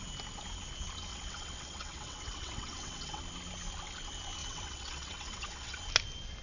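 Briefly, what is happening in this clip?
Water trickling steadily.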